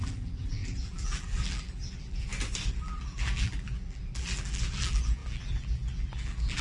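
Fresh coconut palm leaf strips rustling and swishing in short, irregular bursts as they are handled and woven by hand into a hat brim.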